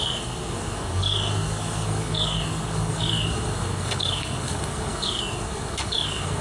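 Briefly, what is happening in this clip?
Honeybees buzzing around an open hive, a low hum that rises and falls.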